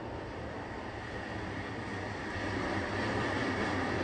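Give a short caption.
Running noise inside a JR East E233-7000 series electric train's motor car: wheels clacking over rail joints and the hum of its Mitsubishi IGBT-VVVF traction equipment, over very loud air conditioning.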